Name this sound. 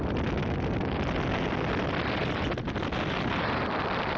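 wind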